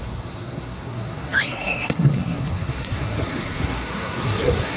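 Fireworks display: a short rising whistle from a whistling shell cuts off in a single sharp bang about two seconds in, followed by a couple of faint crackles. Underneath runs a steady low rush of surf.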